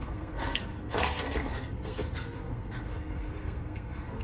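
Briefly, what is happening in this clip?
A person eating.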